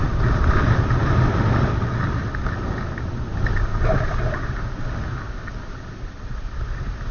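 Sliding down a ski slope: skis hissing and scraping on packed snow with wind rumbling on a helmet-mounted camera, dying down near the end as the run slows.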